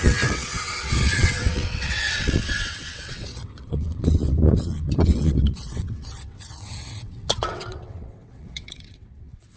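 Cordless angle grinder with a wire wheel scouring rust off a steel bench frame, a loud harsh grind. It stops about three and a half seconds in, leaving scattered lighter knocks and handling sounds that fade toward the end.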